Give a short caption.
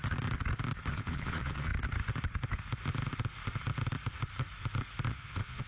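Fireworks firing from the ground at close range in a rapid, unbroken barrage: dense popping and crackling over a heavy rumble, very loud throughout.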